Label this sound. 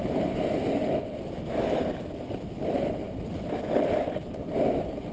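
snowboard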